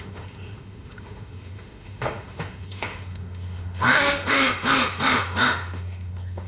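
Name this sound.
animal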